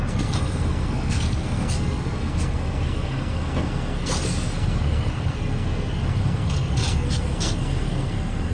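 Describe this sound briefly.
Semi truck's diesel engine and road noise heard inside the cab while driving.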